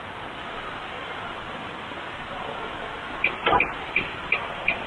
Sound effects > Vehicles
A muffled version of the blinker for switching lanes.